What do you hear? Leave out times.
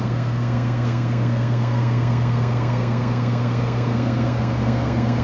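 A steady low hum with a fainter overtone above it, over an even hiss, unchanging throughout.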